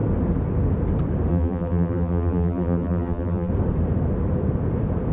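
Steady low drone of cabin noise inside an Airbus A321 airliner, the sound of its engines and air conditioning, with a faint steady hum above it.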